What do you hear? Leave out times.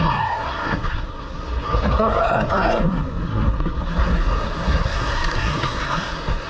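Log flume boat riding the ride's mechanism with a steady, loud clattering and hum.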